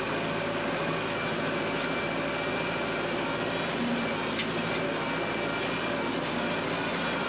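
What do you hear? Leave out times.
Compact tractor's engine running steadily while it drives over a rough dirt trail.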